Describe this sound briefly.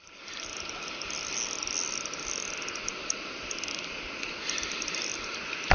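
Fishing reel clicking in quick runs of fine ticks, over a steady hiss.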